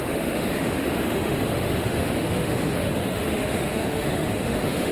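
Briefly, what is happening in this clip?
Steady rush of wind over the microphone of a camera mounted on a hang glider's wing in flight: a dense, even low rumble with no engine tone.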